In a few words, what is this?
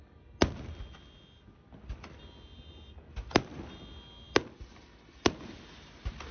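fireworks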